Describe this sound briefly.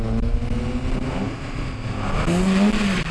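Race engines, loud, accelerating hard on a track.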